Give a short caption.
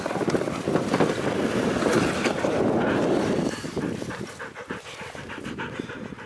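Dog sled moving over snow behind a team of huskies: a steady rushing noise of the sled and wind on the microphone.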